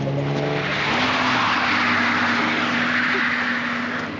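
BMW 318ti's four-cylinder engine with its revs dropping and then holding steady, under a loud hiss of tyres sliding over snow and ice. The hiss breaks off briefly near the end.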